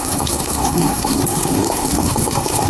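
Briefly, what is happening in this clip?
Underwater reef crackle from snapping (pistol) shrimp: a steady scatter of sharp clicks and pops.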